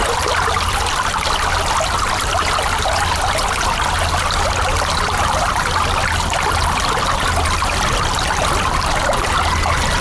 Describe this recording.
A small river into the woods, in a very beautiful and bucolic place.